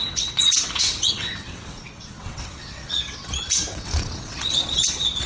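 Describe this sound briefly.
A colony of small finches chirping continually with short, high calls, mixed with scattered sharp clicks and wing flutters as birds hop and take off around the wire cages.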